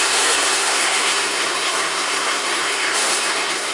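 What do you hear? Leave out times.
Wet spice paste poured into a pan of hot coconut oil and whole spice seeds, sizzling loudly with a steady hiss.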